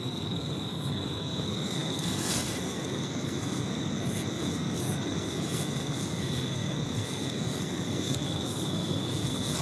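Night crickets trilling steadily in one high, even tone, over low background noise.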